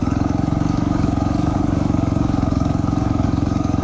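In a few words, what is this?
dirt bike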